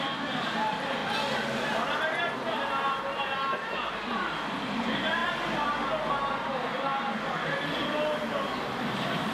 Plumlovská, Bus Stop
VNITRUMILIMETRU
Its site-specific sound instalation. Sounds of energic big cities inside bus stops and phone booths in small town.
Original sound record of Roma by